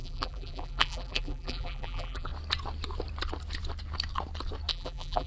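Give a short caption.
Close-miked chewing and biting of sea snails in chili sauce: many sharp clicks and wet smacking mouth sounds, over a steady low hum.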